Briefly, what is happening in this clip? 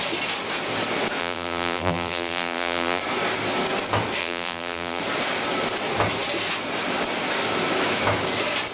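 Press scrap conveyor running.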